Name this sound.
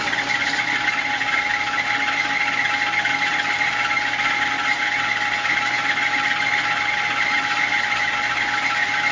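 spindle motor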